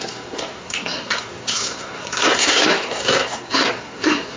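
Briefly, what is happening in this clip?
Eating and dish-handling noises at a meal table.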